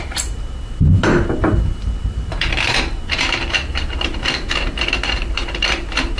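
A paintball marker barrel being unscrewed and set down on the bench with a knock about a second in, then a Planet Eclipse barrel muffler being threaded onto the marker: a run of quick small metal clicks and scrapes.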